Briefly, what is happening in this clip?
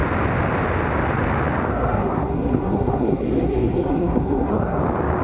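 Steady rush of wind over the microphone of a camera riding on a radio-controlled airplane in flight, mixed with the plane's propeller and motor.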